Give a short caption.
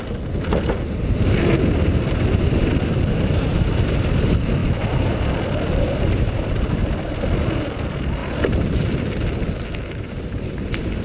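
Wind buffeting a helmet-mounted GoPro's microphone during a fast downhill mountain bike run, mixed with the tyres rumbling over the dirt and gravel trail and the bike rattling over bumps.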